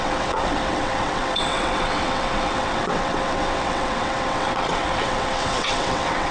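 A few faint clicks and handling noises from a plastic squeeze tube of blue cheese spread as it is squeezed onto a biscuit, over a steady hum.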